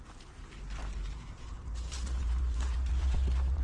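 Footsteps on dry soil, with a low rumble on the microphone that grows louder from about a second in.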